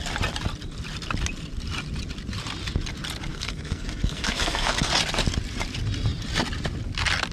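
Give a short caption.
Thin split wooden kindling sticks knocking and clattering together as they are gathered into a bundle, with sharp wooden clicks and the rustle of gloved hands.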